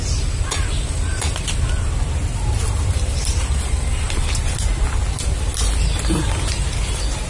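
A knife blade hacking at a raw jackfruit's stalk: about seven sharp chopping clicks, irregularly spaced, over a low steady rumble.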